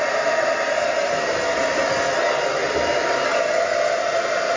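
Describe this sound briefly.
Handheld hair dryer with a concentrator nozzle switched on and running steadily, a constant whine over the rush of air.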